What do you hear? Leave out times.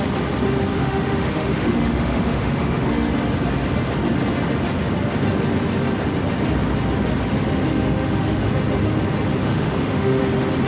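Steady, loud drone of a light aircraft's engine and propeller in flight, heard from inside its cabin.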